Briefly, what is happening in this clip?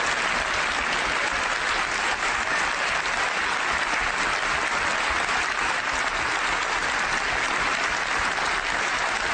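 A large crowd of MPs applauding steadily: a standing ovation, dense clapping throughout.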